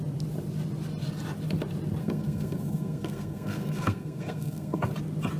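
Hands rolling a sheet of soft dough into a log on a wooden board: faint rubbing and a few light taps, over a steady low hum.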